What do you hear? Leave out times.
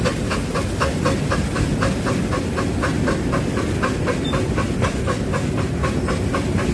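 Miniature steam locomotive working steadily as it hauls a passenger train, heard from a carriage behind it: a quick, even beat of exhaust chuffs with hissing steam, over the rumble of the carriage wheels on the track.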